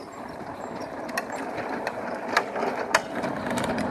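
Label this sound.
wheels rolling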